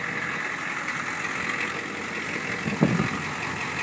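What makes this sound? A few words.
diesel engine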